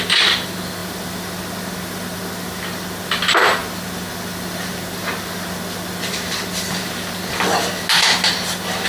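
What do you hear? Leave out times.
Kitchen handling sounds: a few light knocks and clicks, scattered and well apart, over a steady low hum.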